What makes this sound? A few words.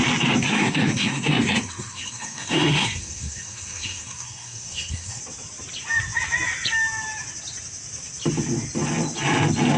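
hand tool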